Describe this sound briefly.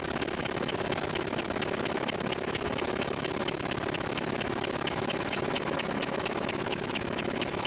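Inside the cockpit of a UH-60 Black Hawk helicopter in flight: the loud, steady mixed noise of its twin turboshaft engines, transmission and main rotor.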